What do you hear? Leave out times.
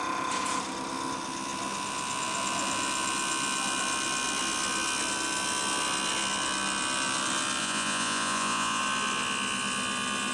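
Common rail injector test bench running, its motor-driven high-pressure pump humming with a steady whine and a rapid ticking from the diesel injectors being fired.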